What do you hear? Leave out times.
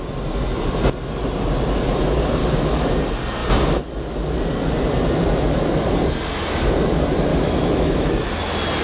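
Jet turbine engine of a jet-powered semi truck running, a loud steady rushing roar heard from an onboard camera.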